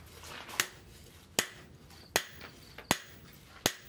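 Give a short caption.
Hammer blows on a red-hot steel machete blank, forged from a sprocket and lying on a steel anvil post.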